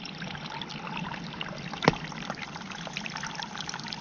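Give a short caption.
Running water trickling steadily, a fine patter of small splashes.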